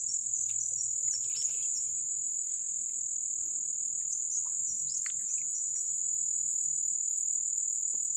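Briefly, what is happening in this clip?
Steady, high-pitched insect chorus.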